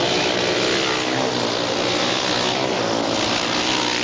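Racing motorcycles' engines running hard as the field passes, several engines sounding at once at a steady loudness.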